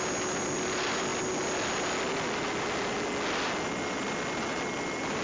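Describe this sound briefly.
Electric motor and propeller of an EasyStar RC plane, heard from a camera strapped to its belly in flight: a loud, steady whine over heavy wind rush.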